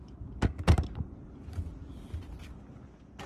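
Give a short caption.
Sharp clicks and knocks of a phone being handled and adjusted while it films, about five in all.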